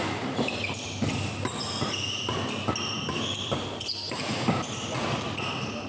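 Badminton doubles rally: rackets striking the shuttlecock in quick exchanges, with many short, high squeaks from players' shoes on the court.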